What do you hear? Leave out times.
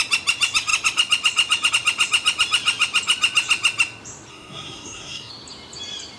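A woodpecker calling.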